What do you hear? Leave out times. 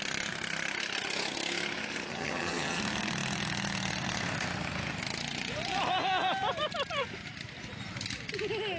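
Small engines of two racing ride-on lawn tractors running hard around a grass course, their sound swelling and dipping as they drive.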